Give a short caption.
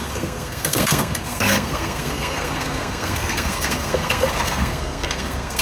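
A plastic ladle scooping black tea from a stainless-steel vat and pouring it into a cup.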